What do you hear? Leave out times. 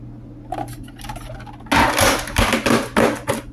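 Sharp plastic clicks and clacks of a VHS cassette and its clamshell case being handled and closed.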